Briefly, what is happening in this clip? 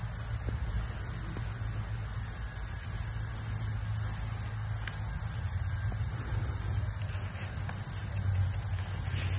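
A steady, high-pitched chorus of insects chirring in the background, with a low rumble underneath.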